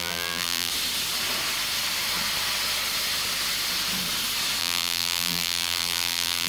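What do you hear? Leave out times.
DB class 23 2-6-2 steam locomotive 23 105 starting away.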